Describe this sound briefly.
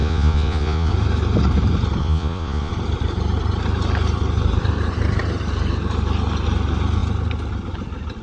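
Mini tractor's diesel engine running steadily with a low drone as it pulls a plastic mulch-film laying machine.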